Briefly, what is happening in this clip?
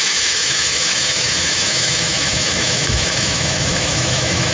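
A fish fillet frying in a pan of hot oil with a splash of water, sizzling and hissing as the water boils off into steam.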